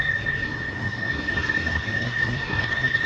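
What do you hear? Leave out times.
Douglas A-1 Skyraider's Wright R-3350 radial engine running on the ground with its propeller turning. A steady high-pitched whine sits over the engine noise.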